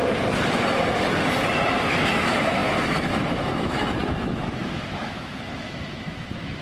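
Freight train wagons rolling past, wheels clattering over the rails. The sound fades over the last few seconds as the final wagon goes by.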